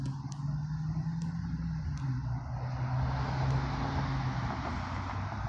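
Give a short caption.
A large engine approaching.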